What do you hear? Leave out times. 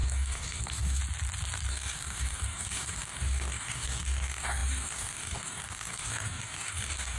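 Whole eels sizzling on a hot flat rock over a wood fire: a steady frying hiss with scattered small pops and crackles.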